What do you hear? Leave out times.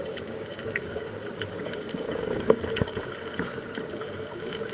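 A scuba diver breathing through a regulator underwater.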